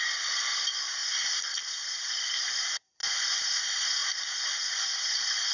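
Steady, fairly loud hiss of background noise with no voice, cutting out completely for a split second near the middle.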